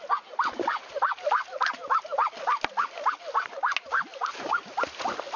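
A rapid, regular series of short rising animal calls, about three a second, with a few sharp splashes of water.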